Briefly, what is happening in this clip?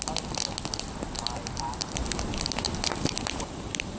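Snowshoes crunching on packed snow while walking: a run of irregular, sharp crunches.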